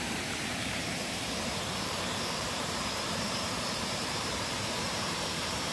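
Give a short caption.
Steady rushing of a shallow forest stream running beside the trail.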